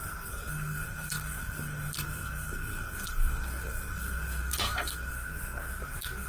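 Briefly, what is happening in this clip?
Close-miked eating sounds.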